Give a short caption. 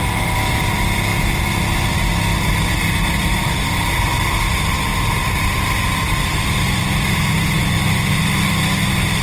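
Jet ski engine running at speed, with rushing water and wind over the GoPro housing. The engine note glides up and down a few times as the throttle changes.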